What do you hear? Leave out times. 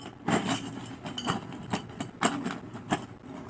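Crinkling of a foil snack pouch being handled and tipped, with dry, crisp vegetable chips pouring out and clattering onto a ceramic plate, in several bouts of clicks and crackles.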